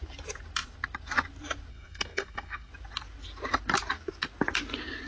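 Light clicks and taps of a plastic trail camera's casing being handled, scattered irregularly, with a few sharper clicks near the end.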